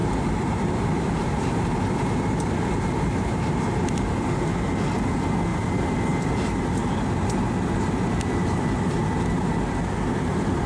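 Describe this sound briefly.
Steady cabin noise inside a Boeing 737-800 on final approach: the rumble of its CFM56 engines and the rush of air past the fuselage, with a faint high steady whine.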